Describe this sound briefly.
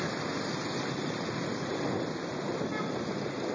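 Motor scooter riding in a pack of motorbikes: small engines running, with wind rushing over the microphone.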